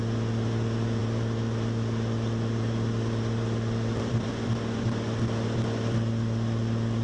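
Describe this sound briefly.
Steady drone of a light twin-engine propeller aircraft's piston engines and propellers in cruise, heard inside the cabin as a constant low hum.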